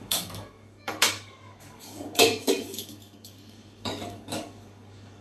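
A few sharp clicks and metal clanks as a gas stove burner is lit with a hand-held spark lighter and a stainless steel pot is set down on the burner grate. The knocks come singly and in pairs, about a second apart, the loudest a little past the middle.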